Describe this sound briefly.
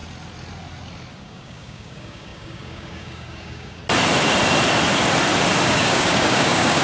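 A motorcycle engine running with a low, fairly quiet hum as it rides past.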